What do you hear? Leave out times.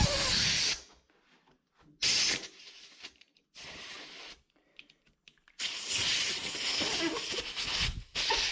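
Compressed-air blowgun hissing in short blasts into the open end of a bicycle handlebar, forcing air under the rubber grip to blow it loose. Four blasts with gaps between them.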